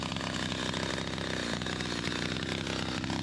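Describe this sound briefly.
Chainsaw cutting into a stump, its engine surging up and falling back again and again as it bites into the wood.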